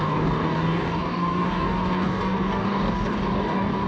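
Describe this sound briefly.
Mini ROK kart's 60cc two-stroke engine at racing speed, heard from on board.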